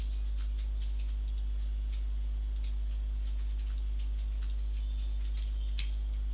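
Slow, scattered single keystrokes on a computer keyboard, a few isolated clicks with the sharpest about five and a half seconds in, over a steady low hum.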